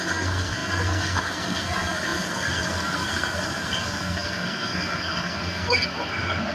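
Small rice combine harvester running steadily as it cuts and threshes, its engine giving a low, steady hum under the rattle of the machinery.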